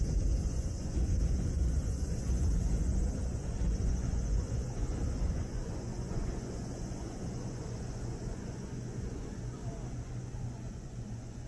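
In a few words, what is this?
vehicle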